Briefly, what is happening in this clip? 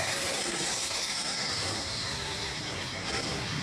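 John Deere diesel pulling tractor running hard at full throttle under the load of the sled.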